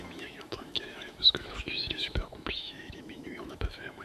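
Hushed, whispered talk with a few sharp clicks and knocks from a camera on a handheld gimbal being handled and adjusted.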